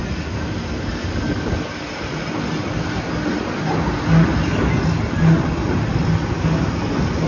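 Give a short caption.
DisneySea Electric Railway's two-car electric train running over the elevated steel track.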